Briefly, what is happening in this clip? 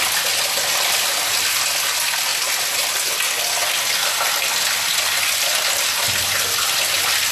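Water spilling from a crack in the rock wall of a mine tunnel, a steady splashing stream.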